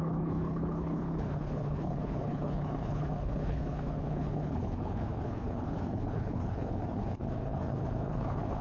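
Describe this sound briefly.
Harley-Davidson Road Glide's Milwaukee-Eight V-twin running at highway speed.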